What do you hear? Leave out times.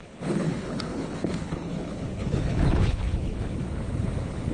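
Wind on the microphone over gentle sea washing around rocks at the shoreline.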